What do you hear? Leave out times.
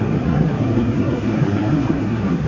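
Cabin noise of an Embraer 190 jet airliner descending to land, heard from a seat over the wing: a steady, loud rush of airflow and engine noise.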